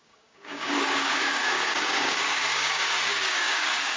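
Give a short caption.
A couple of light knocks.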